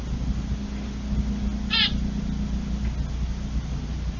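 Short, high, nasal animal calls: one about one and a half seconds in and another at the very end, over a steady low hum.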